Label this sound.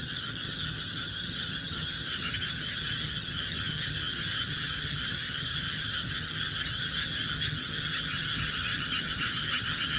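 frogs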